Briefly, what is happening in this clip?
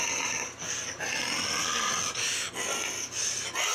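A man's voice making rough, growling animal noises for an alligator hand puppet, loudest in two stretches.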